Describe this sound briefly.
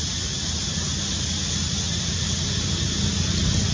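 Steady low rumble that grows gradually louder, under a constant high-pitched hiss.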